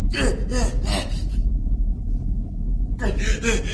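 A person gasping in short, breathy voiced bursts, several in quick succession in the first second and a half, then again near the end, over a steady low rumble.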